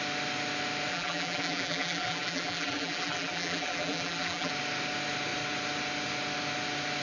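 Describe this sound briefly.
Electric multiple-unit regional train standing at the platform, its onboard equipment humming steadily with several fixed tones.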